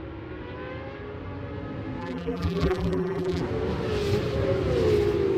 Scratchers Ln, West Kingsdown, Longfield, UK - British Superbikes 2005 ... FP1(contd) ...
British Superbikes 2005 ... free practice one(contd) ... the Desire Wilson stand ... one point stereo mic to minidisk ...
26 March 2005